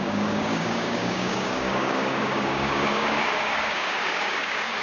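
A bunch of racing bicycles sweeping past close at sprint speed, a steady rush of tyres and air that swells about three and a half seconds in. A motor vehicle's engine runs underneath.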